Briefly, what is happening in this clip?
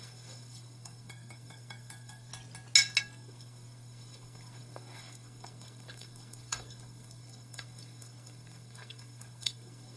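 Hard, glass-like clinks with a short ring.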